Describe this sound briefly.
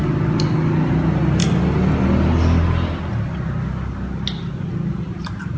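Crisp crunching and sharp clicks as green June plums are bitten and chewed.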